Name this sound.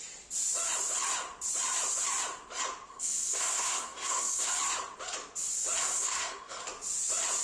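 paint sprayer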